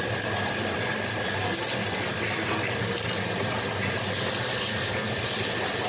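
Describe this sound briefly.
Occasional clinks and knocks of glass cups and stainless steel mugs being handled at a coffee stall counter, a handful of separate hits, over a steady background hum.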